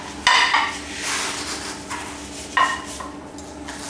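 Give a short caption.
Hard knocks and clatters of a self-balancing scooter's bare shell and central hinge being handled and set down on plastic blocks on a hard floor, about eight separate knocks with quieter rattling between. A steady low hum runs underneath.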